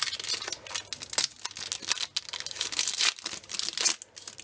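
Foil trading-card packet crinkling and tearing in the hands as it is ripped open, a dense run of sharp crackles.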